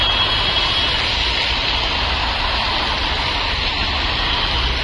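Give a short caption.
Street traffic: steady vehicle engine and road noise.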